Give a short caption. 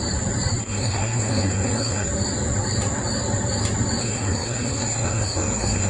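Crickets chirping.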